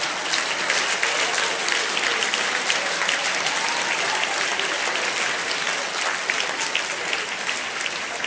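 Audience applauding a live stage sketch: a steady, dense patter of many hands clapping that eases off slightly near the end.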